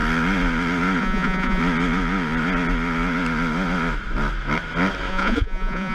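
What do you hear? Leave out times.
Motocross bike engine revving up and down as it is ridden around a dirt track, heard from an on-bike camera.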